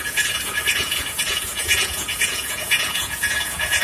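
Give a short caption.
Converted rapier loom with a tuck-in selvedge device running at speed: a steady, rapid mechanical clatter of the beating-up reed and rapier drive, with a high metallic ringing over it.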